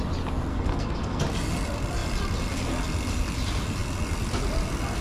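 Steady road noise of a car on the move: low engine and tyre rumble without letup.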